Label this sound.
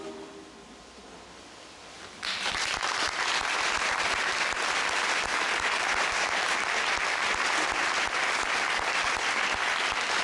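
applause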